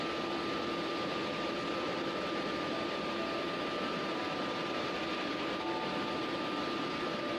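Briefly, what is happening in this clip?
Airliner jet engines running steadily: a broad rush with a thin high whine, slowly getting a little quieter.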